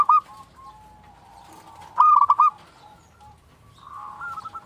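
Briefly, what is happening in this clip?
Local Indonesian zebra dove (perkutut) singing in full, loud voice.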